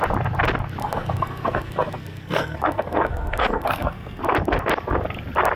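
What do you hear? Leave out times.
A siren wailing in slow rising and falling sweeps.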